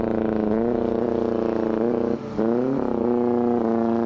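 Two pre-war motorcycles accelerating hard on a drag run. The engine note climbs in pitch and drops back at each gear change, with a short dip in loudness about two and a half seconds in before it climbs again.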